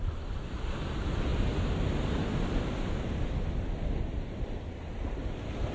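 Sea waves breaking and washing up the beach, a steady rush of surf that swells about a second in and eases off near the end.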